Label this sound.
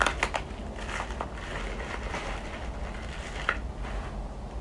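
plastic wrapping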